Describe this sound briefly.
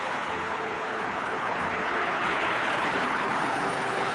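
Isuzu Citiport city bus passing close by.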